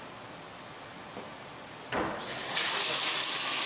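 Bathtub faucet turned on about halfway through, water gushing loudly and steadily into the tub as the fixture is tested to see that it works.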